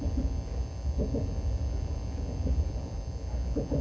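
KTX high-speed train in motion, heard inside the passenger cabin: a steady low rumble with a constant high electrical hum over it.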